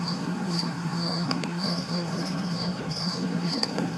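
A cricket chirping, short high chirps repeating steadily about two to three times a second, over a faint steady hum.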